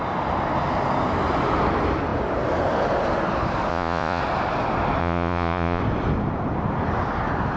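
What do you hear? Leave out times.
Road traffic: lorries and cars passing, a continuous mix of tyre noise and diesel engines that swells and eases as vehicles come close and go by.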